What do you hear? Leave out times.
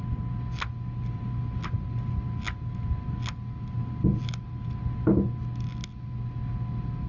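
Light plastic clicks and taps from a 3D-printed PLA prosthetic hand (Flexy-Hand 2) being handled and turned over.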